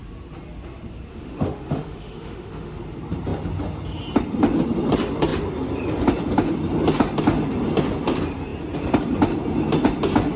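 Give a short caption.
KAI Bandara airport electric train rolling past close by, its wheels clicking and clattering over the rail joints.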